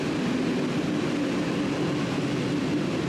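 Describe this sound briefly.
A level crossing's warning bell rings in steady repeated tones.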